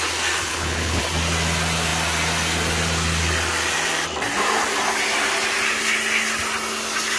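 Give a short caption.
A pressure washer running steadily, its motor humming under the hiss of the water jet spraying over a car engine and engine bay.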